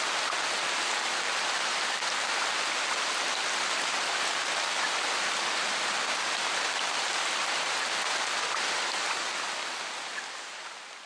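Steady rain-like hiss with scattered faint drip-like ticks, fading out over the last two seconds.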